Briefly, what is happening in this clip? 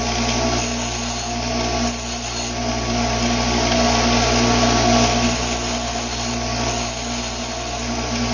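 Bench grinder running with a steady motor hum while the tip of a quarter-inch pilot point drill bit is ground on its coarse wheel to rough out the primary point shape.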